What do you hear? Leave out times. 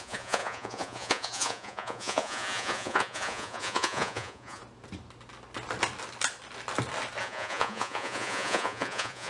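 A stiff clear plastic blister pack for a Shopkins Shoppies doll being handled and pried open: dense crackling, crinkling and sharp clicking of the plastic, with a couple of brief pauses.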